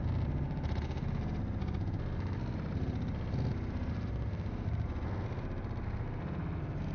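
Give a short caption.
Automatic car wash heard from inside the car's cabin: a steady, loud low rumble of the wash machinery, with water and equipment drumming on the body.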